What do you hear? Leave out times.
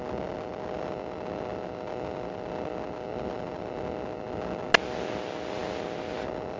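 Aircraft radio heard through the headset intercom.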